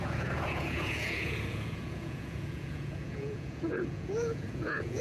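Steady low motor-vehicle engine rumble, with a brief hiss about a second in and a few short voice-like calls about four and five seconds in.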